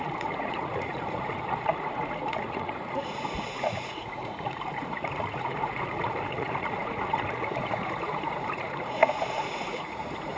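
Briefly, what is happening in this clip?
Underwater scuba breathing through a regulator.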